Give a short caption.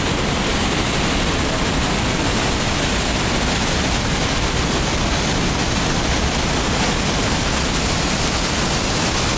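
Whitewater of a big river rapid rushing through a narrow rock gorge: a loud, steady rushing noise.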